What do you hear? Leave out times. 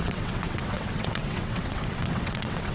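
Steady rain falling and a fireplace crackling, an even hiss with scattered sharp pops.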